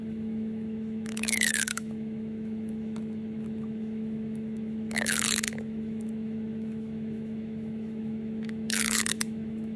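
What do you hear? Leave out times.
Pink plastic pop tube toy worked by hand.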